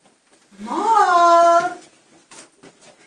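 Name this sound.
human voice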